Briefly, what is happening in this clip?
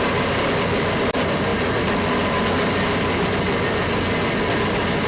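Rail vehicle SHX 4033 travelling along the track, its engine and running gear making a loud, steady drone with a constant whine and no change in pitch.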